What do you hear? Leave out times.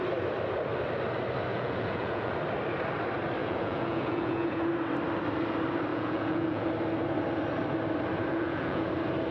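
Boeing 777-300ER's GE90 turbofan engines running steadily at low power on the runway.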